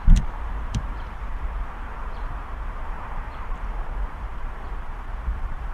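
Steady outdoor background hiss with a low rumble of wind on the microphone. There are a few short clicks: a louder knock with a low thump about half a second in, a lighter click a second in, and another right at the end.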